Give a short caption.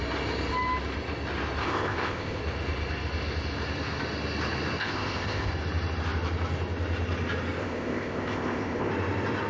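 Freight train of tank cars rolling past, a steady rumble of steel wheels on the rails.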